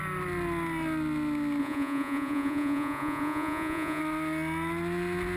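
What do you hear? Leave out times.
Inline-four sport bike engine at racing revs, its pitch climbing and falling over the lap as the bike accelerates, shifts gear and slows for corners, with a steady rush of wind noise.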